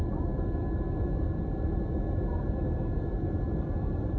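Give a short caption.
Boeing 777-300ER's GE90-115B turbofan at takeoff thrust, heard from inside the cabin: a steady deep rumble with faint, steady whining tones above it.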